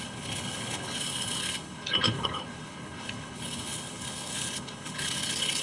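Toothbrush bristles scrubbing a rusty pocket knife: a faint, steady scratching. A single sharp clack about two seconds in.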